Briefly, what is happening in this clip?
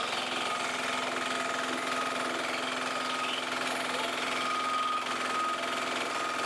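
A self-propelled flail mower's engine runs steadily under load while its flail rotor chops grass, with the cutter set very low, close to the ground.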